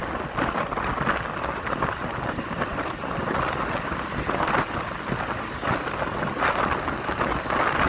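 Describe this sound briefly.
Wind rushing and buffeting over the microphone of a camera riding along a road, a steady noisy rush with frequent short gusty thumps, mixed with road noise.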